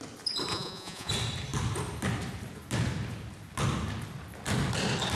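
Basketball bouncing on a hardwood gym floor, with sneakers squeaking and footfalls as players run down the court; the bounces come about once a second and grow louder in the second half.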